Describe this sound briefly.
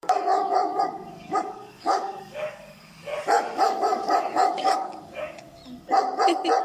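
Dogs barking in rapid runs of barks, with short pauses between runs.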